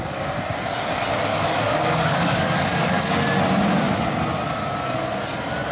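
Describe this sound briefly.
Diesel engine of a 2012 International ProStar tractor driving past.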